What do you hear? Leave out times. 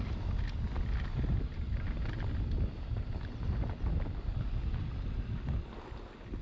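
Mountain bike on the move: heavy wind buffeting on the camera microphone mixed with the rattle and knocks of the bike over rough ground.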